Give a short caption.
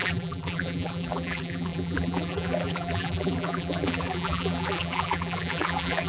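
Canoe paddles dipping and splashing in calm lake water as the canoe approaches, with small knocks and drips and a steady low hum underneath.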